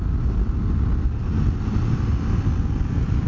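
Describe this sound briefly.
Motorcycle ridden at speed: heavy wind noise on the microphone over the engine, whose pitch rises and falls a few times.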